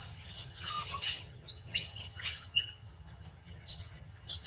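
Baby long-tailed macaque crying in short, shrill squeals, building to a longer harsh scream about four seconds in.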